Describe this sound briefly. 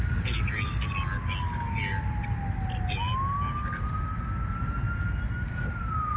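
Emergency vehicle siren in wail mode.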